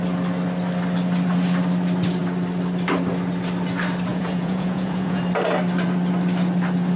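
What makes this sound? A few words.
boat engine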